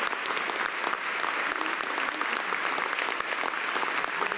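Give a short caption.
A room full of people applauding steadily, many hands clapping at once.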